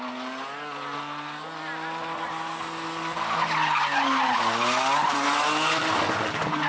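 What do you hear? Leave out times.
Car engine revving up and down again and again while the rear tyres spin and squeal as the car does donuts in its own tyre smoke.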